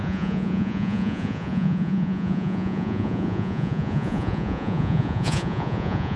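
Steady road-traffic noise with a low engine drone, and one short sharp click about five seconds in.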